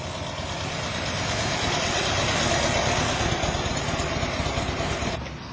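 A motorcycle engine running as the bike rides up and pulls in close, growing louder to about the middle. The sound drops off suddenly near the end.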